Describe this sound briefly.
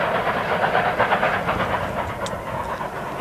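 Narrow-gauge steam locomotive working hard up a steep 4 percent grade with a heavy freight train, exhaust and steam mixed with the rumble and clatter of the cars' wheels.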